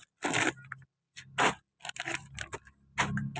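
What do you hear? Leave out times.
Plastic retail sachets rustling and crinkling in several short, irregular bursts as a hand shifts them about inside a cardboard box.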